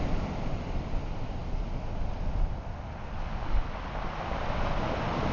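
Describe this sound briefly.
Pacific Ocean surf breaking on the shore: a continuous rushing wash that swells and eases as waves come in, with a deep rumble underneath.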